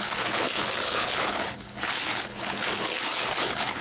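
Inflated latex 260 modelling balloons rubbing and scraping against each other and the hands as they are twisted and locked together. The sound is a dense, scratchy rubbing with a short lull about one and a half seconds in.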